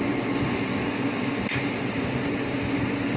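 Steady low fan hum from the running bench equipment, with two sharp clicks, one about halfway through and one near the end.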